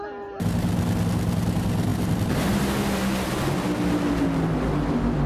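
A nitro Funny Car's supercharged nitromethane Hemi V8 running at full throttle down the drag strip: a loud, harsh roar that cuts in suddenly about half a second in and holds steady, its pitch easing slightly near the end.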